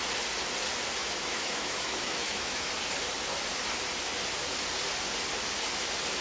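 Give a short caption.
Steady heavy rain falling during a thunderstorm.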